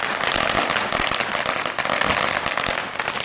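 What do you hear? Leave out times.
Ground fireworks going off: dense rapid crackling and popping over a hiss of spraying sparks.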